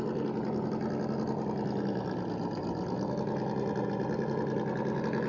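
RC scale crawler's brushed electric motor (Holmes Hobbies Trailmaster 550) and geared drivetrain whining steadily as it crawls, the pitch wavering slightly.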